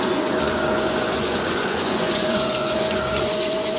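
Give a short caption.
Vacuum cleaner with a brushroll running over a rug.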